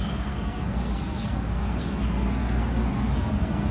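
Several faint, short bird chirps scattered over a steady low background rumble.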